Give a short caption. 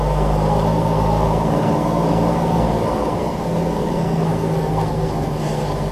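Semi-truck diesel engine running steadily at low revs while the truck rolls slowly, heard from inside the cab.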